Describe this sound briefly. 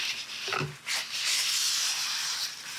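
Wad of paper tissue rubbing back and forth on a laminate wood floor, wiping up a spill, a steady scrubbing hiss broken by a few light knocks.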